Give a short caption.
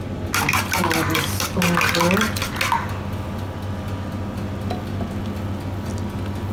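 Custard mix stirred briskly in a metal bowl.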